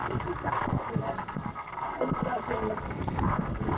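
Light clicks and knocks of metal tent pole sections being handled and fitted together, with wind rumbling on the microphone and quiet talk over it.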